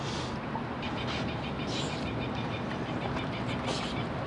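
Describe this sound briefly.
Steady rumble of city traffic.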